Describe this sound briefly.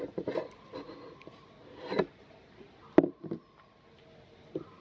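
Knocks and clicks of a manual cast-metal meat grinder being handled, its front plate and ring nut gripped by hand.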